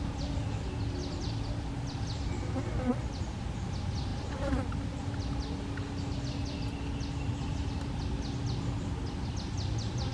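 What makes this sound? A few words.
insect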